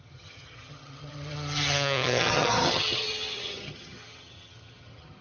british motorcycle grand prix 2005 ... motogp qualifying ... one point stereo mic ... audio technica ... to minidisk ...